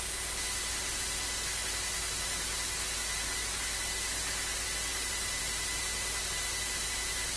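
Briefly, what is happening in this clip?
Steady hiss with a low hum and a few thin, steady high tones, with no other events: electrical noise picked up by the screen recording's microphone input.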